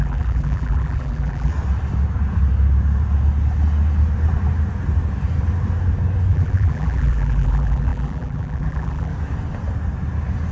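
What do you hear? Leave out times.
Road noise inside a car's cabin at highway speed: a steady low rumble of tyres and engine.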